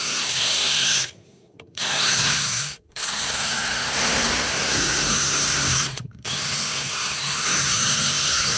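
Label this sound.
cordless drill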